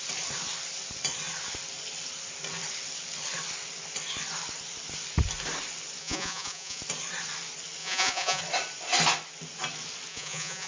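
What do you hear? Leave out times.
Green peas and masala sizzling in hot oil in a kadai while a spatula stirs and scrapes the pan.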